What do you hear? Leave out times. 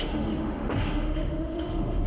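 An engine speeding up.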